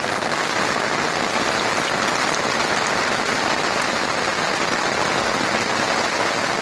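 Steady rain falling on bare muddy earth and leafy coffee bushes: an even hiss that keeps up without a break.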